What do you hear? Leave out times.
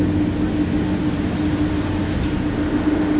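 Steady mechanical drone with a constant low hum from the parked Airbus A300-600ST Beluga and the ground equipment around it as its upper cargo door is raised, with faint voices of ground crew over it.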